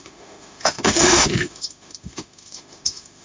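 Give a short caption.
Cardboard box handled by hand: scattered rustles, scrapes and clicks of cardboard, ending in a louder scraping rustle as the box's front flaps are pulled open.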